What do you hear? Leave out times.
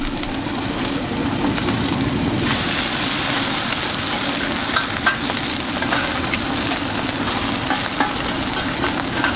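Mussel pancake batter (hoi tod) sizzling in hot oil on a wide flat griddle pan.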